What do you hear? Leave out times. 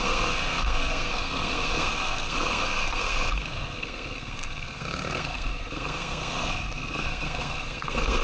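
Dirt bike engine running as the bike is ridden along an enduro trail, with a few short knocks and rattles from the rough ground.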